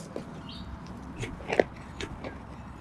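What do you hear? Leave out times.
Scattered crunches and scrapes of soil and grass being dug and raked through in a small hole with gloved hands and a hand digger.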